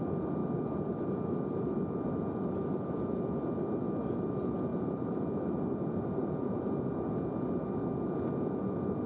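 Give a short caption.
Steady cabin noise of a Bombardier CRJ900 in flight, heard from a rear window seat close to its tail-mounted GE CF34 turbofans: a constant deep rush of engine and airflow noise with a thin, steady high whine running through it.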